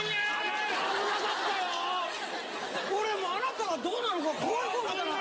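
Speech only: people talking over one another in lively chatter.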